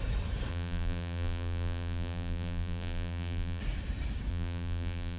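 Freight train's boxcars and double-stack intermodal well cars rolling past close by: a steady rumble of steel wheels on the rails.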